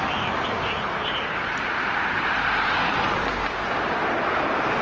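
Fire ladder truck's engine running as the truck pulls out onto the road, a steady loud noise with no clear siren wail.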